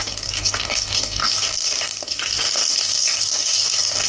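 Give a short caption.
Hot oil sizzling in an earthenware clay pot as whole bay leaves and cinnamon fry, with small crackles and the scrape of a wooden spatula stirring.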